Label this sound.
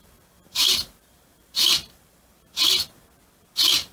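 servo motor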